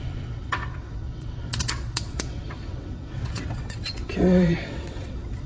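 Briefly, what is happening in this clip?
Sharp metal clicks and snaps of pipe clamps being worked off spa plumbing hose with pliers, a dozen or so scattered irregularly, some in quick pairs.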